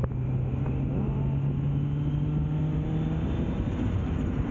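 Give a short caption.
Nissan S14 drift car's RB25 straight-six engine heard from a camera mounted on the car.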